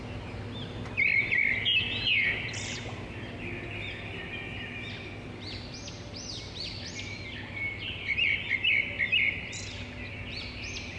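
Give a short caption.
Forest ambience of songbirds chirping.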